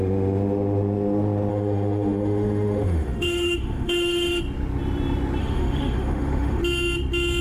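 Kawasaki Z900 inline-four held at a steady rev for about three seconds, then dropping back. A horn then honks twice, gives three shorter, fainter toots, and honks twice more over the low rumble of traffic.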